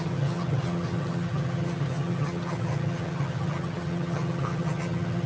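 Graphite pencil scratching on paper in short strokes as it draws small circles, over a steady low hum.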